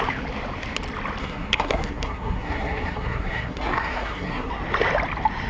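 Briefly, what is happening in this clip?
Shallow lake water splashing and sloshing with scattered knocks and clicks as a freshly caught pike is handled and released at the shore.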